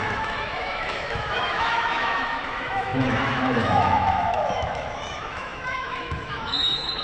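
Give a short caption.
Indoor volleyball play in a large, mostly empty arena: players shouting short calls to each other, with the ball being hit and bouncing on the court.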